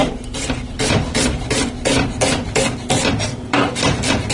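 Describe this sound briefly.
Chef's knife slicing an onion half on a wooden cutting board.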